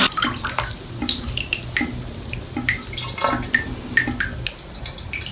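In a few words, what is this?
bath water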